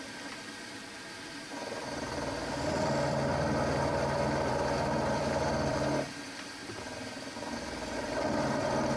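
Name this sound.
milling machine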